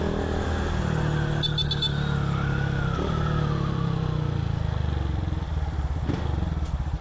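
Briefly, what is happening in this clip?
Motorcycle with an aftermarket GRS exhaust, heard from on the bike: the engine pitch climbs as it pulls away.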